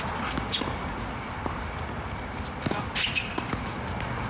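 Tennis ball struck by rackets and bouncing on a hard court during a doubles rally: a handful of sharp pops, the loudest pair about half a second in and several more around two and a half to three and a half seconds in.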